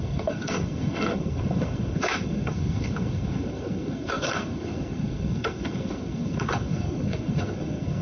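Scattered light clicks and taps as hands fit a metal bracket and hose clamp to a plastic chainsaw body, the sharpest about two seconds in, over near-silent room tone.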